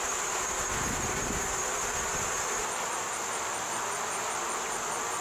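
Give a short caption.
Honeybees buzzing softly as they fly in and out of a hive entrance.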